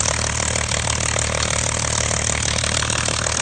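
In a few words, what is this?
aircraft engine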